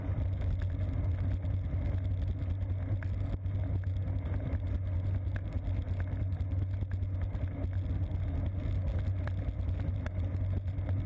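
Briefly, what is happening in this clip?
Steady, loud rumble and hiss of a bicycle rolling along a wet paved path in the rain, picked up through a seat-post-mounted GoPro Hero 2: road and tyre vibration coming through the mount.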